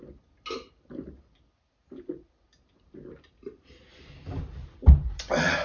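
A man gulping down a carbonated malt beverage from a glass in a run of short swallows, then about five seconds in a loud burp, the loudest sound here.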